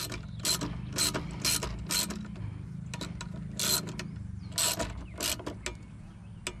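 Irregular sharp clicks and rattles of small parts being fitted by hand at a backpack leaf blower's carburetor and throttle linkage, over a steady low hum.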